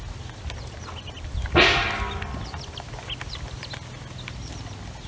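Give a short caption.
Ducklings feeding in a plastic basin: scattered short high peeps over light tapping as their bills peck feed off the plastic.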